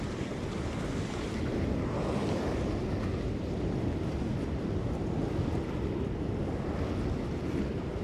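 Ocean swell surging and washing against a rock ledge, with wind buffeting the microphone.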